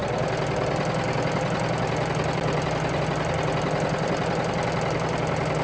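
Husqvarna Huskylock 936 serger running with a steady hum as it stitches a pin tuck along folded fabric.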